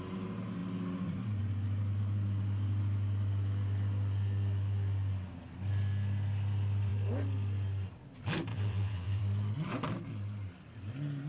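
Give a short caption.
Apollo Intensa Emozione's naturally aspirated 6.3-litre V12 idling and being revved several times.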